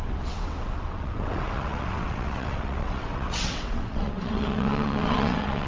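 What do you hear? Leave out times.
Wind buffeting the microphone on the move, mixed with street traffic noise.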